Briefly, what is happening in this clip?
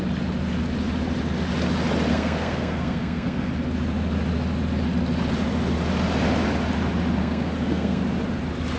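Low, steady engine drone of the Towada-class replenishment ship JS Towada's diesel engines as the ship passes, growing slightly louder, over wind and lapping water.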